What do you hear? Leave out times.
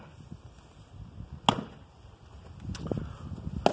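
Old Stihl 041AV two-stroke chainsaw being pull-started cold.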